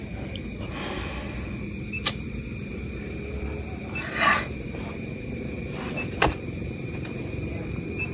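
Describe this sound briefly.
Crickets chirping in a steady, finely pulsing chorus, broken by a few sharp clicks and two short rustling bursts.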